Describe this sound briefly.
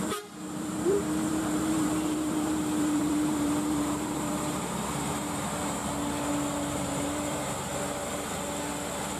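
Diesel engines of heavily loaded light dump trucks, among them a Mitsubishi Canter, running hard as they climb a steep grade, with steady engine drone.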